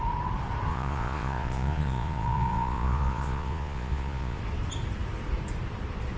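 An emergency-vehicle siren sounding, its pitch rising and falling, then fading out about three and a half seconds in, over the steady rumble of street traffic.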